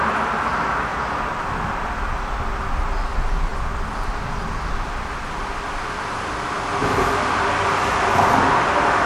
Rijeka, Neverin
world listening day
Rijeka, Croatia, July 2010